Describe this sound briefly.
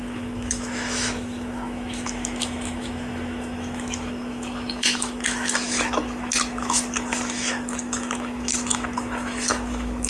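A person chewing and biting grilled chicken close to a clip-on microphone.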